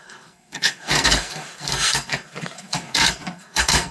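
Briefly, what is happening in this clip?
Irregular metallic clicks, scrapes and knocks as the coil spring of a camper shell's spring lift support is worked back into its steel tube by hand with a small tool.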